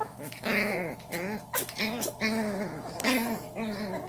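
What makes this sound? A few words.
puppy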